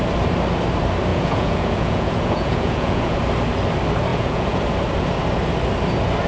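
Cabin noise of a Taipei Metro Wenhu Line Matra VAL 256 rubber-tyred train under way: a steady, even rumble and roll of the running gear.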